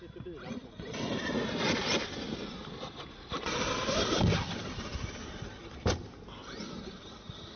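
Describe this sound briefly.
Electric radio-controlled trucks driving on grass, motors whining and changing pitch with the throttle, with sharp thumps as a truck hits the ramps and lands.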